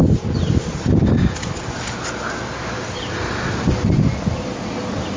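Gusts of wind buffeting the microphone outdoors: a few short, low rumbling bursts, near the start, after about a second and again about three and a half seconds in, over faint steady outdoor background.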